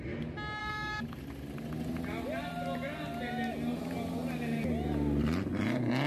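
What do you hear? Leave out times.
A rally car's engine running as the car rolls slowly past.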